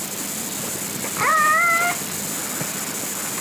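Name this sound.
kitten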